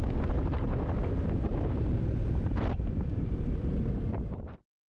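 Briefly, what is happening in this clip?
Wind rushing over the microphone of a rider on a Honda PS250 scooter at road speed, with the scooter's engine running underneath.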